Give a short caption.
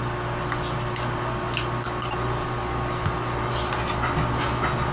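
Metal spoon and fork clinking and scraping on a ceramic plate while eating, with sharp irregular clicks.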